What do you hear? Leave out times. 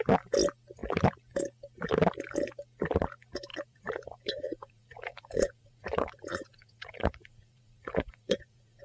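A person drinking.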